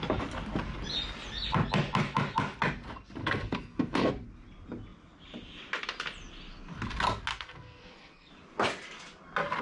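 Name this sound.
hammer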